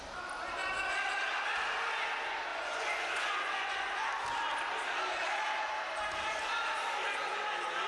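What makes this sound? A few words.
whistle and crowd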